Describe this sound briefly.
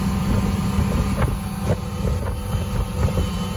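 Tow boat's engine running steadily at skiing speed, with the rush of the churning wake and wind buffeting the microphone.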